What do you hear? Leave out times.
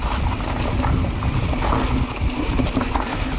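Mountain bike riding cross-country trail, heard from a camera on the bike or rider: steady wind noise buffeting the microphone, with scattered clicks and rattles from the bike over bumps.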